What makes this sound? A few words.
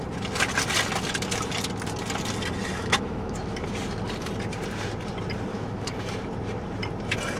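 foil wrapper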